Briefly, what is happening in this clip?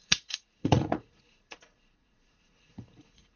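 Small clicks and handling noises of hands fitting a connector onto a stripped mains cable wire end: a few separate sharp clicks.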